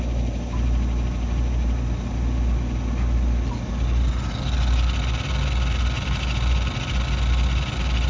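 MiniScribe 6053 MFM hard drive running a seek test in an IBM AT: the heads seek rapidly back and forth over a steady low hum from the spinning drive and the PC. The sound turns brighter and hissier about halfway through.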